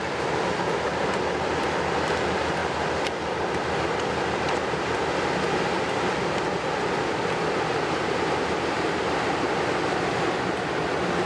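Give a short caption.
Inland container ship's diesel engine running steadily as the vessel passes, mixed with the rush of water along its hull.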